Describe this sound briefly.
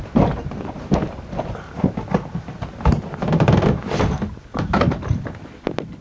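Cardboard model-kit box being opened and its lid handled: irregular thumps, knocks and rustling of cardboard.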